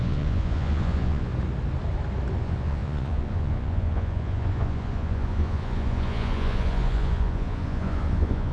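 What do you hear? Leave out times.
City road traffic, with motor vehicles passing over a steady low rumble.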